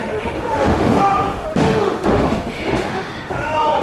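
Spectators shouting and calling out, with one sharp thud a little under two seconds in from a body or foot hitting the wrestling ring's mat.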